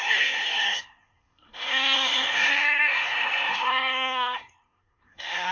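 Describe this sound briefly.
Sheep bleating: several long, wavering bleats in three bursts.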